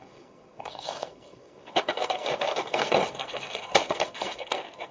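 Rubbing and scraping of a red plastic tail fin being slid onto a foam model plane's wing and handled against the foam packing, starting about one and a half seconds in, with one sharp click about three and a half seconds in.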